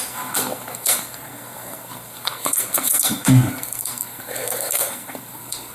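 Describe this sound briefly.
Sparse clicks and crackles of boiled blue crab shell being picked apart by hand, with wet mouth sounds of eating.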